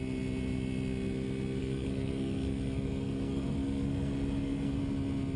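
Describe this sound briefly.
KTM RC200's single-cylinder four-stroke engine under way, with wind and road noise.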